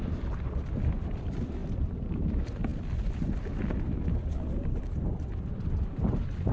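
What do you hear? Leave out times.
Wind buffeting the microphone and a Giant Talon mountain bike's tyres rolling fast over a dirt, leaf-covered trail, with frequent knocks and rattles as the bike goes over bumps.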